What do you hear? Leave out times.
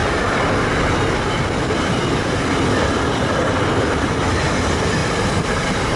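Pacific National intermodal freight train's container wagons rolling past close by, a steady loud noise of wheels on rail.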